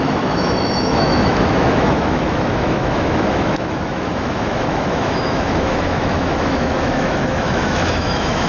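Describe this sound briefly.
Loud, steady city street traffic noise.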